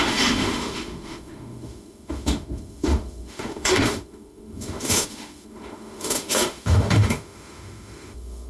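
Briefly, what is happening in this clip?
White ceramic plates clinking and knocking together as they are lifted out of a dishwasher rack and stacked on a cupboard shelf: a long run of sharp clinks, many coming in quick clusters.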